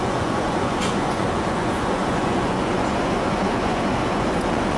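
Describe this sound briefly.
Tatra tram running along the track.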